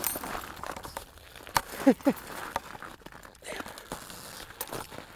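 Crunching and rustling with many scattered clicks, snow and jacket fabric close to the microphone, with a short falling grunt about two seconds in.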